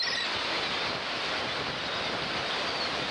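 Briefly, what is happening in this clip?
Waves washing onto a shore with wind blowing, a steady rushing noise, with a few brief high bird calls over it.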